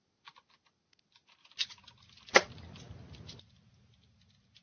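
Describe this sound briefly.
Typing on a computer keyboard: irregular key clicks.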